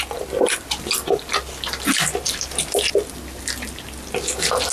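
Close-up wet chewing and lip smacks of a person eating roast pork knuckle (Schweinshaxe), irregular sticky clicks throughout, with crinkling of plastic gloves and handling of the meat in the second half.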